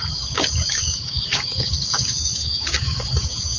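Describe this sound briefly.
Insects chirring in a steady high tone.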